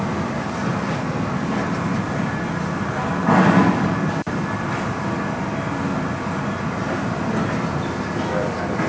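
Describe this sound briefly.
Steady machine hum and background noise.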